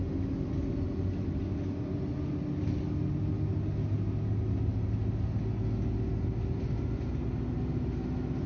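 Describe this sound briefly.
Interior of a Wright StreetLite single-deck bus running at speed: a steady drivetrain and road rumble with a whine that slowly rises and falls in pitch.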